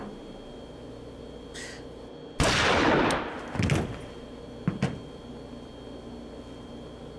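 A revolver being handled: a faint click, then a sudden loud burst about two and a half seconds in that dies away over about a second, followed by a few sharp metallic clanks, the last two close together.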